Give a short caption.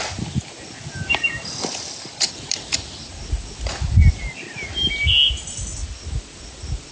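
Outdoor ambience with small birds chirping now and then, scattered sharp clicks, and a few low thumps.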